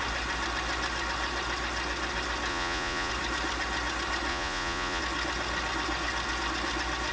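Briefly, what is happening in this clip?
A four-head VHS VCR rewinding a tape: the transport motor and spinning reels make a steady whir with a few thin, constant tones.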